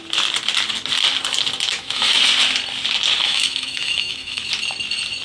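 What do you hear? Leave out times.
Small plastic bag crinkling as tiny beads are shaken out of it, with the beads clicking and rattling onto a glass plate.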